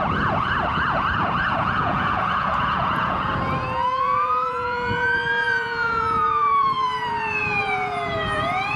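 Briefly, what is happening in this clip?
A police SUV's siren on a fast yelp, dropping in pitch as it drives past.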